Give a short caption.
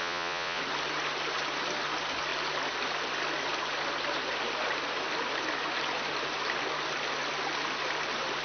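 A creek running over rocks: a steady, even rushing of water that does not change, with a faint low hum underneath.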